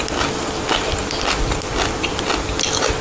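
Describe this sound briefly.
Close-up chewing of crisp fresh raw vegetables.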